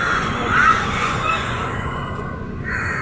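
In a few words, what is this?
crow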